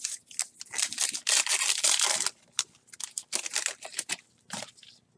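Topps Heritage baseball card pack being torn open, its wrapper crinkling loudly for about a second and a half around a second in, followed by lighter crinkles and rustles as the torn wrapper and cards are handled.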